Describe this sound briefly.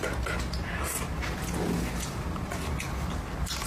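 Chopsticks clicking and scraping irregularly against a serving dish and the bones of a braised fish as the flesh is picked off.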